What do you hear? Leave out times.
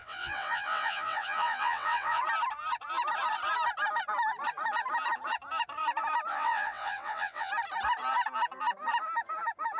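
A large flock of lesser Canada geese calling overhead: a dense, loud chorus of overlapping high yelps and honks, with a few brief breaks.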